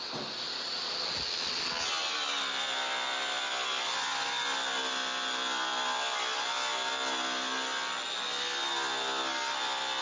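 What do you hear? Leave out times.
Corded electric polisher spinning an orange/yellow airway buffing wheel loaded with heavy-cut compound against an aluminum snowmobile tunnel: the cutting stage of polishing.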